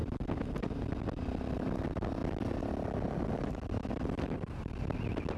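Sinnis Terrain 125's single-cylinder engine running under way through a full stainless Torro exhaust, its note shifting a few times with the throttle, over steady wind rumble on the bike-mounted microphone.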